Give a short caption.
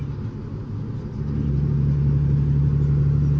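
Cummins ISX 525 hp diesel engine of an International ProStar dump truck, heard from inside the cab, pulling steadily under a full load of gravel.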